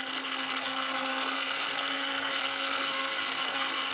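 Small electric motor of a toy spin-art painting machine running, spinning its turntable: a steady whir with an even hum.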